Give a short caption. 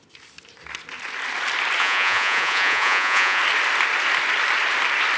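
Audience applause: a few scattered claps.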